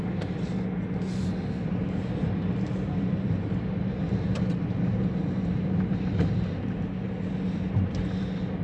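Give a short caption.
A car driving at low speed, heard from inside the cabin: a steady engine hum with tyre and road noise, and a few light clicks.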